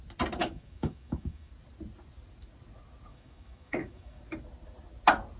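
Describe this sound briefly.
JVC QL-A2 direct-drive turntable running its automatic return.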